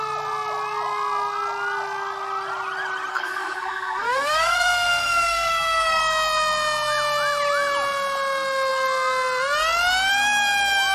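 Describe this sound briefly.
Fire engine siren wailing.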